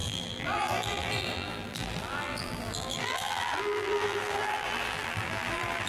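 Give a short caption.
Basketballs bouncing on a hardwood gym floor, with girls' voices calling out, all echoing in a large gym.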